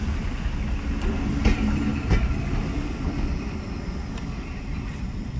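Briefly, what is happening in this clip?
Carriages of the steam-hauled Jacobite train rolling past on departure.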